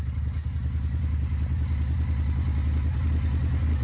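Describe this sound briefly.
Indian FTR1200's 1203 cc V-twin engine idling steadily, a low, even exhaust note with no revving.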